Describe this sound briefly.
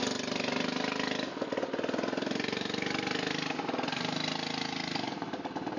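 Modified Predator 212cc single-cylinder four-stroke engine on a John Deere mower go-kart, running hard and revving up and down as the kart is driven.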